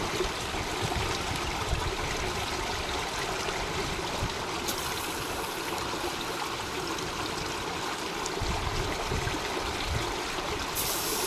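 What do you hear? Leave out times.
Small creek running over rocks, a steady rush of water, with a few sharp clicks scattered through it.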